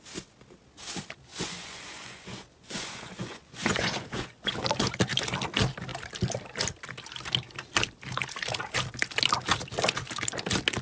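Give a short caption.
Hands squeezing and kneading slime: dense, irregular wet clicks, pops and squelches as the sticky slime is pressed, folded and pulled apart.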